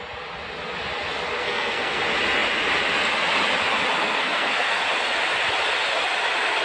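Passenger train hauled by an EU07 electric locomotive passing on the near track: the steady rumble and hiss of wheels on rails grows louder over the first few seconds, then holds as the coaches roll by.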